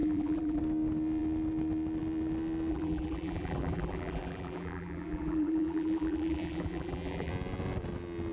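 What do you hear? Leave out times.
Yamaha R3's parallel-twin engine racing at high revs, heard right behind the bike; the pitch falls and climbs again several times as it goes through corners.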